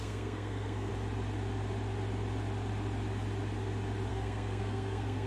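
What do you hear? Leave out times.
Steady mechanical hum with a low drone, like a running fan.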